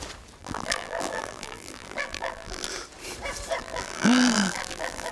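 A dog barks once, loudly, near the end, a single arched call over faint scattered rustling.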